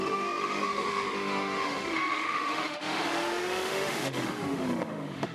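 Sports car launching hard off the start line: its engine revs up, with a gear change about two seconds in, while the tyres squeal. The engine note then falls as the car goes past.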